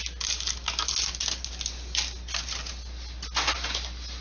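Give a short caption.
Trading-card pack wrappers being torn open and crinkled by hand, in a run of irregular short rustles and rips.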